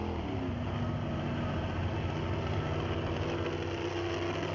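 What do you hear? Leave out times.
Lifted Ford mud truck's engine running hard under load while dragging a weighted pull sled. Its pitch rises and falls several times as the throttle is worked.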